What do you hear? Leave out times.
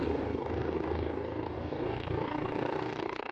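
Messerschmitt-Bölkow-Blohm Bo 105 C twin-turbine helicopter flying aerobatics: its rotor beats steadily over the turbine noise, and the sound swells and fades as the helicopter turns through its manoeuvres.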